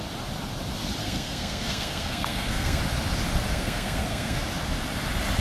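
Atlantic Ocean surf breaking on a sandy beach, a steady wash of waves, with wind rumbling on the microphone.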